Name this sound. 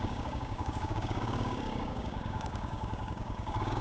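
motorcycle engine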